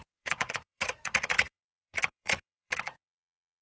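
Computer keyboard keys being typed in several quick runs of clicking keystrokes, stopping a little after three seconds in.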